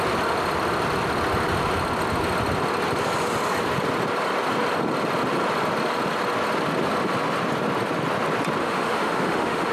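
Large trucks idling with a steady engine noise, and a single sharp click about eight and a half seconds in.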